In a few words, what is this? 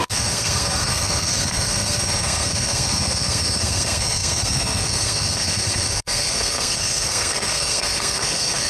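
insects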